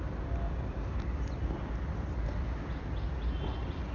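Steady low outdoor background rumble, with a few faint short high chirps.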